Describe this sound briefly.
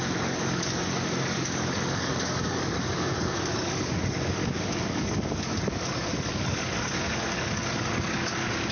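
Threshing machine running steadily while threshing cumin, with a constant engine hum and the rushing whir of the machine.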